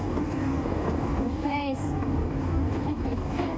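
Engine of an open safari game-drive vehicle running steadily with a low hum as it drives, with a brief voice about halfway through.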